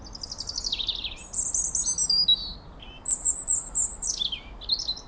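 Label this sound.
bird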